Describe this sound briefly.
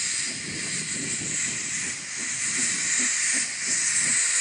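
Austerity saddle tank steam locomotive getting under way: open cylinder drain cocks hiss loudly over uneven exhaust beats.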